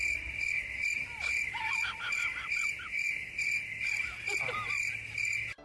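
Cricket chirping: a steady, even run of high chirps about two and a half times a second, which cuts off abruptly near the end.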